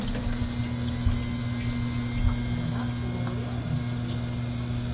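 Philips masticating slow juicer running, its motor giving a steady low hum as the auger presses carrots, with a few faint clicks.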